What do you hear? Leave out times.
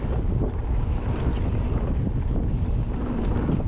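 Wind buffeting the microphone of a mountain bike in motion, over a steady low rumble with frequent small rattling knocks from the bike on a rough trail.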